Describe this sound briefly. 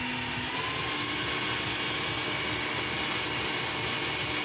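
Countertop jug blender motor running steadily at high speed, blending garlic into a liquid dressing.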